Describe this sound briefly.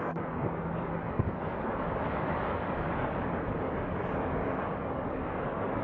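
Volcanic eruption venting.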